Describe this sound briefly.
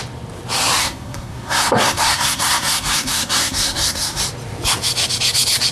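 Cotton rag rubbing over an oak board, wiping off excess stain and finishing oil.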